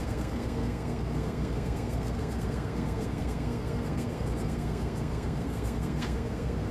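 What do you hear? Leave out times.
Felt tip of a gun blue pen scratching faintly against an S30V stainless knife blade tang as bluing is applied, over a steady low hum.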